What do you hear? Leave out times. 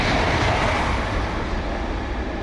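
N700-series Tokaido Shinkansen train passing through the station at high speed without stopping.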